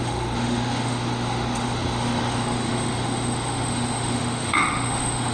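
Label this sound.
potter's wheel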